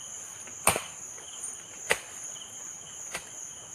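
A digging tool striking into soil three times, about a second and a bit apart, with a fainter strike near the end, as a planting hole is dug. Insects trill steadily and high throughout.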